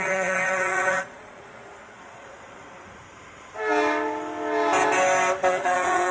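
Semi-truck air horns sounding loud chords of several notes at once. The first blast cuts off about a second in. After a pause filled with low truck engine noise, another blast starts about three and a half seconds in, stepping in pitch and broken by short gaps.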